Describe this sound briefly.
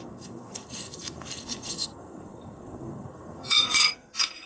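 Metal fork and fingers working on a ceramic plate: light scratches and ticks.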